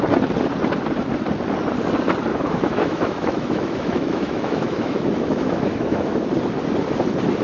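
Wind buffeting the microphone over the steady rush of Atlantic surf breaking and washing against granite shore rocks.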